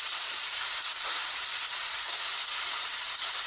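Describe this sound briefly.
Hailstorm.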